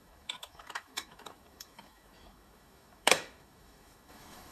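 Light plastic clicks and taps, then one sharp click a little over three seconds in, as a plastic controller screen module is fitted and plugged onto a laser engraver's control box.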